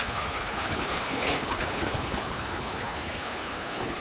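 Heavy rain falling in a steady, rushing downpour.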